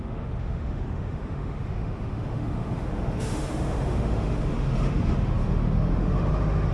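A large bus passing close by, its engine and road rumble swelling and then easing off, with a short sharp hiss of air brakes about three seconds in.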